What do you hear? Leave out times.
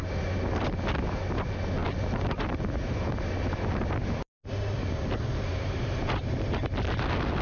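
A vehicle engine running while travelling, with heavy wind noise on the microphone.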